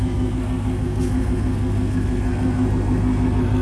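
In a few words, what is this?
car engine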